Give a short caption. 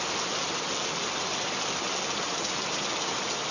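Steady rain falling, an even hiss that does not change or break.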